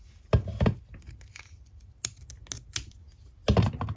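Plastic action figure (a Mattel WWE Elite figure) being handled and posed: a scatter of light clicks and taps, the loudest cluster near the end as its feet are set onto a clear plastic stand.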